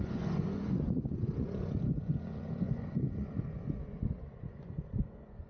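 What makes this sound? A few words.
vehicle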